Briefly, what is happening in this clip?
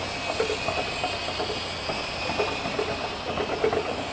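A steady hiss with a faint high whine in it, cutting off abruptly, over a faint low hum.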